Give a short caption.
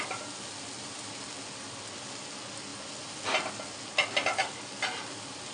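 Food sizzling on a hot outdoor griddle top, a steady hiss.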